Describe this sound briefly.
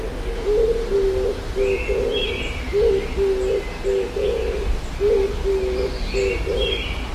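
Small songbirds chirping and calling in short high phrases, scattered throughout.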